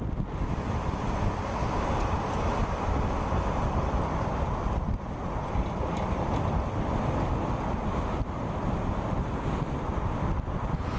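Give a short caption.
Road and wind rumble from a vehicle driving along beside a MARTA articulated bus.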